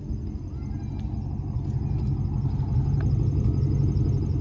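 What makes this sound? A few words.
car exhaust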